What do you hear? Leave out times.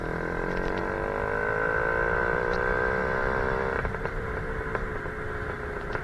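Lambretta scooter's two-stroke Casa Performance SSR265 engine running steadily.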